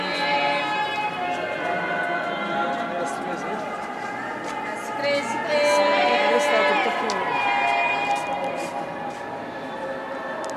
Terminal de autobuses, Oruro, Bolivia.
Canticos con los horarios y destinos de los autobuses de linea.